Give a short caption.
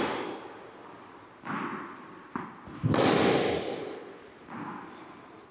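Tennis balls struck by a racket on topspin backhands.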